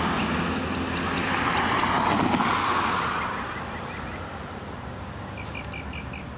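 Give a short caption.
Diesel locomotive engine running with a low steady drone as the train creeps slowly forward.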